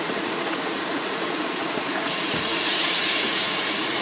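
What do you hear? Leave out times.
Vegetables and garlic sizzling in oil in a hot pan, a steady hiss with a few light clicks and knocks.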